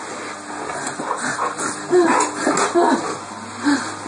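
A Doberman whining in short, high whines in the second half, eager for a treat being held back from him.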